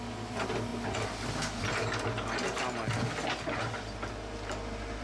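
Komatsu PC120-6 hydraulic excavator's diesel engine running steadily while its bucket works through cut branches and soil, with repeated clicks and crackling snaps.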